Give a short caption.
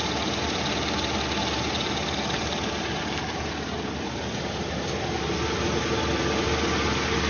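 Mercedes-Benz ML 320's 3.2-litre V6 idling steadily, heard from inside the cabin.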